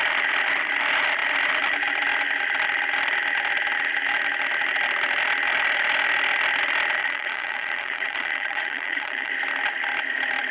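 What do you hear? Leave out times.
Motorcycle riding at road speed, heard from a camera mounted on the bike: a steady engine drone mixed with heavy wind and road rush.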